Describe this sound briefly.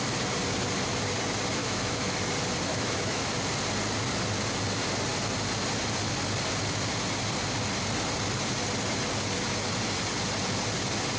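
Tammermatic RoboJet tunnel car wash machinery running: a steady, loud rush with a faint steady hum underneath.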